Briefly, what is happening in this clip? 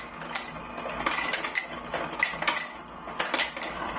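Refrigerator door ice dispenser dropping ice into a cup.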